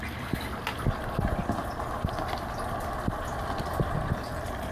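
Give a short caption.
Steady background hum with scattered light clicks.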